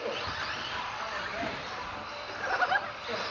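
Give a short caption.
Indistinct voices and background chatter in a large hall, over a steady hum of room noise, with a few brief high-pitched tones.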